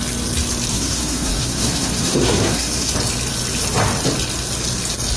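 Water running steadily from a kitchen tap into a sink.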